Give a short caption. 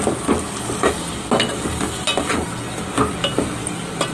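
Metal spoon stirring okra and mutton in a metal pot on the flame, scraping and clinking irregularly against the pot over a steady hiss of frying.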